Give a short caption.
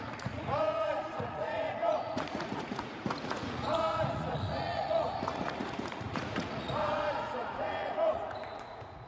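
Basketball game in a large hall: a ball bouncing on the wooden court, mixed with players' voices calling out.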